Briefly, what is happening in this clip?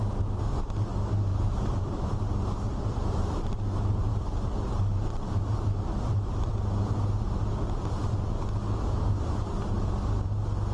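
A Sea Ray 34 cruiser's engines running at steady speed, a constant low drone, mixed with wind and the rush of water from the rough lake.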